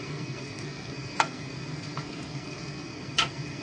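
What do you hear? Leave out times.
A spoon stirring chicken in a large metal cooking pot, with scattered clinks and scrapes against the pot.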